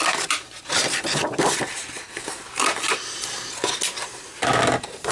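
Handling of paper and cardstock on a tabletop: scattered light clicks and knocks as a hand-held corner punch and sheets are moved, then a louder stretch of paper sliding and rustling about five seconds in.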